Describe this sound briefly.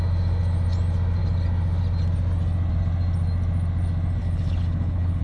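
Komatsu crawler bulldozer's diesel engine running steadily under load, with scattered clanks from the steel tracks.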